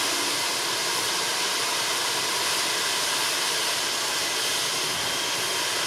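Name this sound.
steam locomotive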